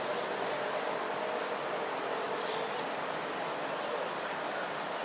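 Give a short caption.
Steady chorus of insects at dusk, a continuous high-pitched shrill drone over a dense background hum.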